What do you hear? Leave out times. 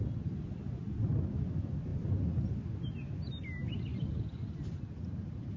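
Wind rumbling on the microphone in gusts.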